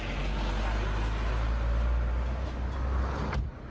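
Loud vehicle rumble and road noise heard from inside a car, with a strong deep rumble, cutting off suddenly near the end.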